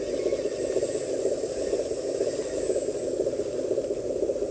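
Small electric motor whirring steadily as a homemade RC dump truck's tipper raises its loaded bed, with a light rattle.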